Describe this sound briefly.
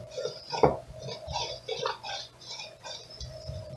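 Wooden spoon stirring thick, chunky peach preserves in an enameled cast-iron pot: soft irregular scrapes and clicks against the pot.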